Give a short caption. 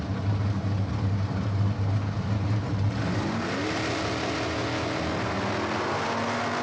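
V8 drag-car engines at full throttle on quarter-mile passes, including a V8-swapped Datsun Bluebird.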